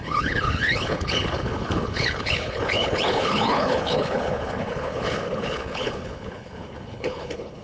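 An ARRMA Outcast 4S RC truck's brushless electric motor whining up in several short rising bursts as it is throttled and drives off. It fades in the second half.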